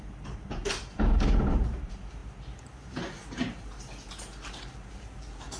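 Clear plastic clamshell takeaway box handled and opened: a few sharp plastic clicks and crackles, the loudest with a low thump about a second in, then smaller crackles as a hand picks at the fried seafood inside.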